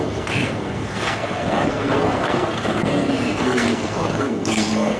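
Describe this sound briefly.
Ice skate blades scraping and gliding on a rink's ice, several skaters at once, with repeated short hissing scrapes.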